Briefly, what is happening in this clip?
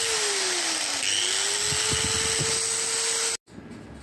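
Bosch GWS 600 angle grinder running with no load, a steady high whine.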